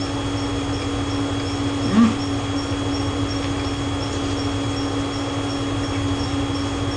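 Steady room hum with a low rumble underneath, and a faint high ticking repeating about three times a second. One short, louder sound with a brief rise in pitch comes about one and a half seconds in.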